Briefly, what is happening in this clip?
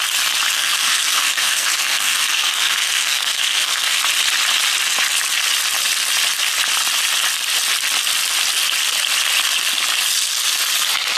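Cooking oil trickling onto a hot earthenware pan.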